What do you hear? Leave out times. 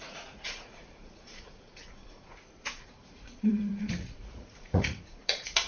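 Close-miked eating of stir-fried noodles: slurping, wet chewing and mouth smacks.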